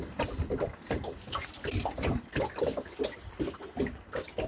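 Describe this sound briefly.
Irregular light knocks and rustling from handling fishing gear on a small boat.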